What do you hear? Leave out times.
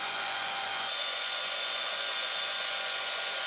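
Bosch 1617EVS router motor comes up to full speed and runs with a steady high whine while plunge-cutting a shallow groove in wood.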